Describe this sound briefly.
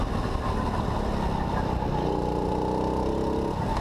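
Go-kart engine running under the driver.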